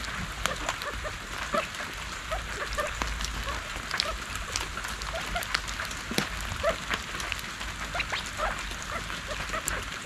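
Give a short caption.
Steady patter and dripping of rain on wet leaves, with many small ticks and scattered short soft chirps from a covey of California quail foraging in the leaf litter.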